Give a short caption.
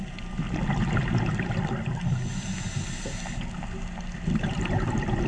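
Underwater sound of a scuba diver breathing through a regulator.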